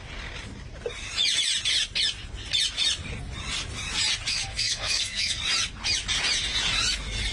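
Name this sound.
parakeet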